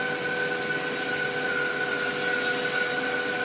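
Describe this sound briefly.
Hydraulic press brake running: a steady machine hum made of several fixed tones over a noisy haze.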